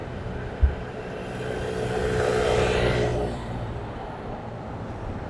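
A motor vehicle passing by on a city street, its noise swelling to a peak about two and a half seconds in and then fading, over a steady traffic rumble. A brief low thump comes about half a second in.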